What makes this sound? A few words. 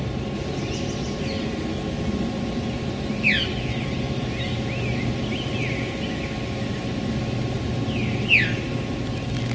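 veery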